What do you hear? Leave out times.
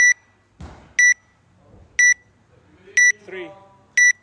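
Workout timer counting down.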